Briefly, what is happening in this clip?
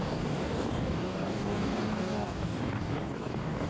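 DJI Phantom quadcopter's motors and propellers running steadily in flight, heard close up from the drone's own onboard camera, with rushing air noise.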